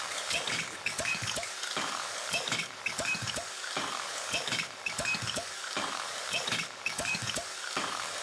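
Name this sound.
scratching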